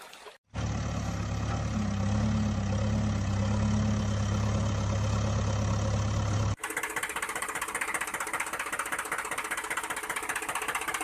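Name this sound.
engine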